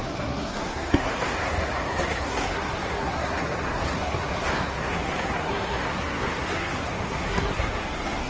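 Steady rushing noise of wind on the microphone, with a faint knock about a second in and a couple of clicks near the end.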